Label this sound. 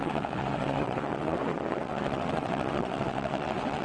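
helicopter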